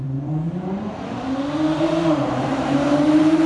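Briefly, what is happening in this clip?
2019 Infiniti Q50's 3.0-litre twin-turbo V6 heard through catless downpipes and an aFe Takeda cat-back exhaust as the car accelerates past.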